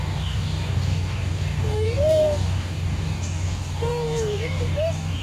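Birds calling: a low whistled call that rises and falls, heard twice, with scattered higher chirps from small birds over a steady low hum.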